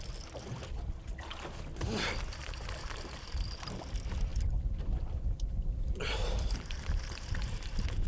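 Wind buffeting the microphone in a steady low rumble, over water lapping and sloshing against a boat's hull.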